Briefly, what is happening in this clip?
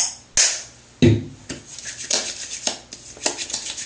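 Close handling sounds from a bottle of jojoba oil being used.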